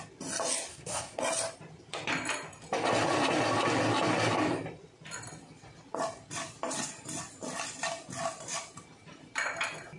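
Wooden spatula stirring and scraping carom seeds (ajwain) as they dry-roast in a pan: quick rasping strokes, about two or three a second, with a longer, louder rush of scraping seeds from about two and a half to four and a half seconds in.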